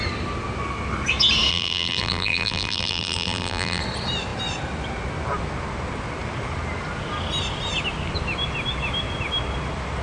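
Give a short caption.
Emergency-vehicle siren wailing in two long, slow rise-and-fall sweeps.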